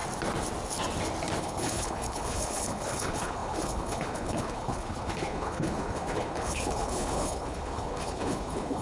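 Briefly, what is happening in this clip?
A rolling suitcase being dragged up stair steps, knocking against the treads with each step, along with footsteps.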